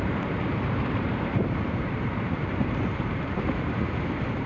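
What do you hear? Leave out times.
Steady road and wind noise heard inside a car cruising along a motorway, with no breaks or sudden sounds.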